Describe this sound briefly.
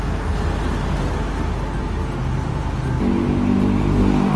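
Steady road traffic noise.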